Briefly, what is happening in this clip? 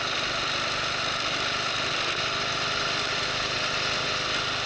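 Buell motorcycle engine running steadily while the bike cruises, the sound even throughout with no change of speed.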